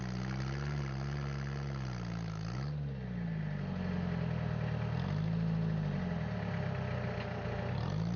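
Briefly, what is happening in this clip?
Mini tractor engine revving up and down over and over.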